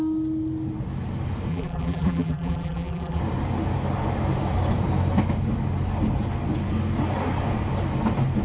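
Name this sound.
train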